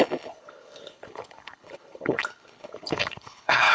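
A person sipping and swallowing hot water from a cup, with soft wet slurps and a couple of audible gulps, then a loud breathy "ahh" of relief near the end.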